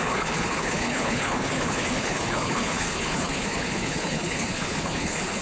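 A large coach bus's diesel engine running steadily, a constant low hum under a broad even rumble of engine and yard noise.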